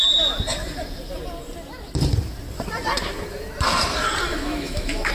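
A referee's pea whistle blows one short, high blast, restarting play with the ball at rest, and about two seconds later a football is kicked with a single sharp thud.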